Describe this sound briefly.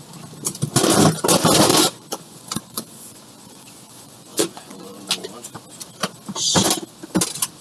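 Handling noise from small objects: scattered clicks, taps and light knocks.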